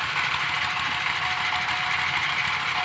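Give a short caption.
Stationary diesel engine of a well-drilling rig running steadily, with an even rhythmic beat.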